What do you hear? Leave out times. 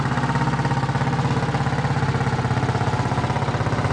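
Single-cylinder hot-bulb two-stroke engine of a Lanz Bulldog-type tractor running under load as it pulls a weight-transfer sled, a steady, rapid chugging beat.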